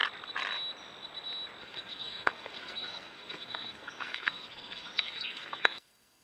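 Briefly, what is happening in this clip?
Collared peccaries moving through wet mud at a waterhole: irregular squelches, splashes and clicks.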